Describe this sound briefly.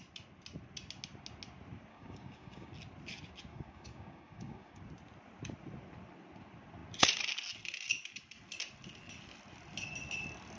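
Metal-and-plastic Beyblade spinning tops launched into a plastic tray stadium.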